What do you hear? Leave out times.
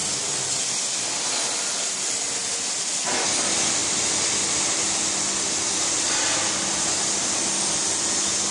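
Steady industrial machinery noise: a strong high hiss over a few low, even hum tones.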